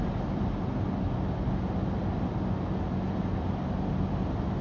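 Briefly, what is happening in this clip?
Car travelling at speed on a motorway: a steady road and engine drone with a low hum.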